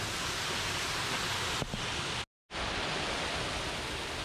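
Creek water pouring over a low stone dam spillway, a steady rushing noise that drops out completely for a moment about halfway through.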